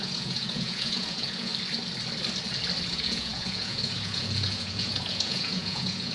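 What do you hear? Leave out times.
A thin stream of water pouring steadily into a shallow tiled pond, splashing on the surface without a break.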